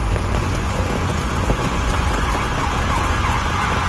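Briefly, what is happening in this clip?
Heavy rain pouring steadily onto paving and umbrellas.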